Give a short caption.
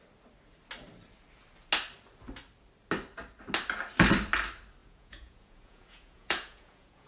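Scattered metal clicks and clinks of a screwdriver and a metal light-fixture mounting bracket being handled at a ceiling electrical box.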